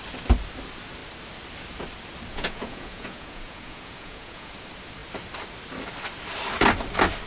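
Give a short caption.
Household items being handled and moved about while tidying clutter.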